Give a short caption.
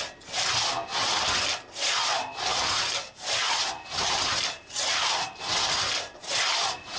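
A 4.5-foot Tuttle-tooth one-man crosscut saw cutting through a log by hand, its teeth rasping through the wood on every push and pull stroke.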